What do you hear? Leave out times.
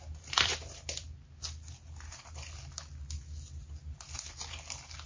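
Hands squeezing and kneading a thick, glossy slime with small beads mixed in.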